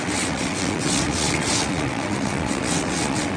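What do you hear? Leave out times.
Graphite pencil scratching over drawing paper in short, irregular strokes, over a steady low background hum.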